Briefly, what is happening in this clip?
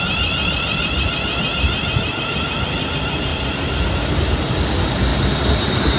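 Siemens Desiro Class 350 electric multiple unit pulling away from the platform, its traction motors whining and rising in pitch as it gathers speed over the rumble of wheels on rail.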